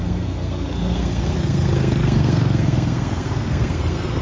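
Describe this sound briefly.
Motorbike and car traffic on a narrow city street.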